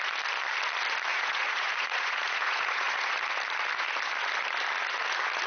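Theatre audience applauding: many hands clapping in a dense, steady wash of claps.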